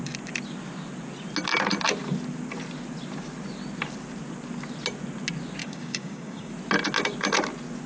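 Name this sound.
hand tools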